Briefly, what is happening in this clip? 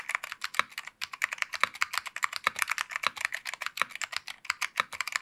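Continuous typing on a mechanical keyboard with unlubricated SKCM Orange Alps switches, an integrated aluminium plate, Apple AEK keycaps and no sound dampening: a dense run of crisp keystroke clacks, broken by a few brief pauses.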